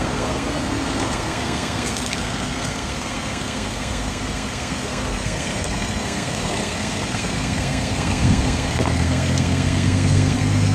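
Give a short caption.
A 2002 Hyundai Elantra's four-cylinder engine idling, a steady low hum that shifts pitch a few times.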